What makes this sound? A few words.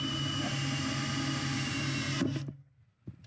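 drill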